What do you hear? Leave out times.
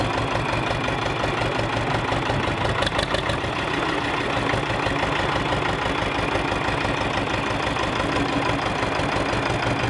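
Ursus C-328 tractor's two-cylinder air-cooled diesel engine running at low, steady revs as the tractor is driven slowly, with an even beat of firing pulses.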